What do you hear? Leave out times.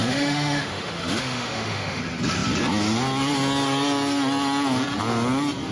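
Several motoball motorcycles revving and accelerating, their engine pitch rising and falling again and again as they move around the ball.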